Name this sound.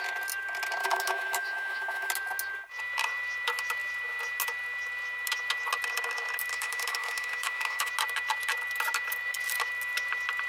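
solenoid valve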